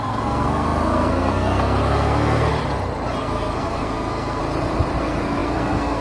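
Karizma's 223 cc single-cylinder four-stroke engine pulling the motorcycle along under throttle. Its note climbs for about three seconds, drops, then runs on steadily as the bike cruises.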